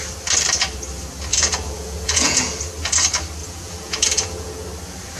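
Socket wrench ratchet clicking in short bursts about once a second as the light bar bracket bolts are tightened by hand.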